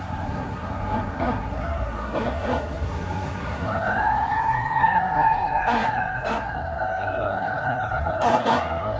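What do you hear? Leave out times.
Fire truck responding with its siren: a wail that rises quickly and falls slowly in three long sweeps, with several short air horn blasts in between.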